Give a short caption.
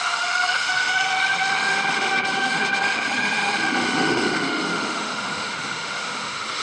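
A siren wailing.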